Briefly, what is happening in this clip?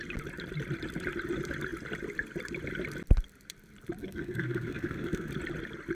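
Underwater noise of scuba divers' exhaled bubbles gurgling and trickling from their regulators. The character of the noise jumps abruptly a few times where clips are spliced.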